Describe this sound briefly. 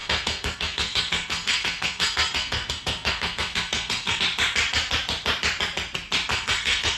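Percussive back massage with the palms held together.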